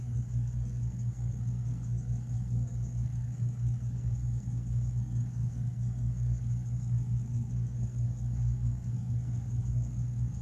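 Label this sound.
hum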